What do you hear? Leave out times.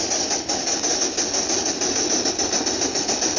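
Aster K4 gauge 1 live-steam locomotive running under load, its exhaust chuffing in a rapid, even beat over a steady hiss of steam.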